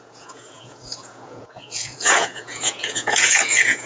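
Paper document sleeve rustling and scraping against a cardboard box tray as hands lift it out, in several short bursts starting about halfway through, after a nearly silent first half.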